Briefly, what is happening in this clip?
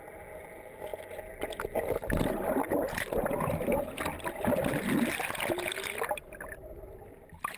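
Seawater rushing, gurgling and splashing against a waterproof action camera as it is dragged through the surface and dunked under, in irregular loud surges with sharp cracks of splashing.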